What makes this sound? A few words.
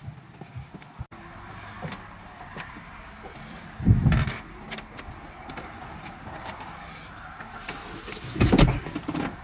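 handling noise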